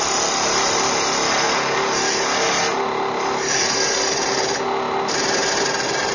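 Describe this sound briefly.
Single-spindle CNC wood lathe turning a wooden spindle, its cutter shearing the spinning wood with a steady rasping, over a steady high whine from the machine.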